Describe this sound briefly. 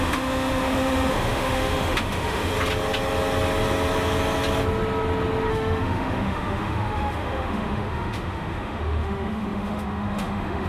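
Nissan Skyline R32 GT-R's single-turbo RB26 straight-six, running on low boost, heard from inside the cabin.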